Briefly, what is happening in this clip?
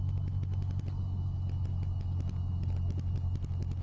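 Cessna 172's piston engine and propeller droning steadily inside the cockpit in flight.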